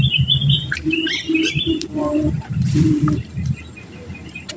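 Small birds chirping in rapid runs of high notes, with a lower call repeating in quick pulses in the middle and a couple of sharp clicks.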